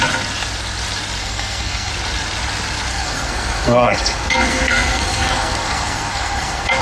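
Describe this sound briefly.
Squid pieces deep-frying in hot oil in a skillet, a steady sizzle. A spoon clinks lightly against the pan a few times as the pieces are lifted out.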